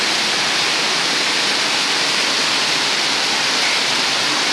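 Rainwater gushing out of roof drain outlets and falling in heavy streams onto the concrete and ground below: a steady, loud roar of pouring and splashing water.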